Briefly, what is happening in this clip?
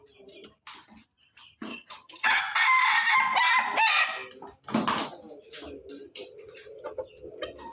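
Crossbred pelung–bangkok–ketawa roosters crowing again and again, about five crows, some of them long and drawn out. Between the crows hens cluck quietly.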